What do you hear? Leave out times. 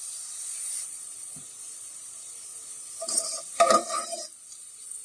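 Sliced onions sizzling steadily in oil on low heat as they fry toward crisp birista. A spatula knocks a few times against the pot.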